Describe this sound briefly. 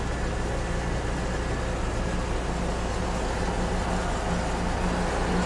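Schwarze A7 Tornado street sweeper's engine running, heard from the cab.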